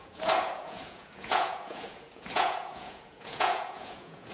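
A drum struck in a slow, steady beat, about one stroke a second, five strokes, each ringing briefly.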